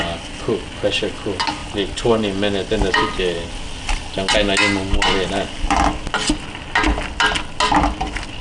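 A wooden spatula stirring deer meat and onions in a metal pressure cooker pot, with irregular scrapes and knocks against the pot while the meat sizzles as it browns.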